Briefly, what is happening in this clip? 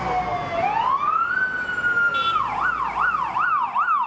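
Emergency vehicle siren. It gives a slow wail that falls.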